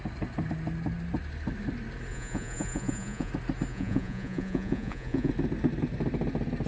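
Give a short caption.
An engine running steadily with a fast rhythmic clatter.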